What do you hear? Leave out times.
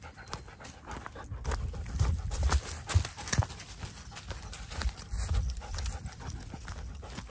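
A husky-malamute cross panting as it walks on a lead, with footsteps crunching through dry leaf litter.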